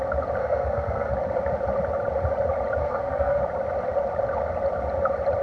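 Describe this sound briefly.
Steady, muffled rush and crackle of stream water, picked up underwater by a camera in its housing.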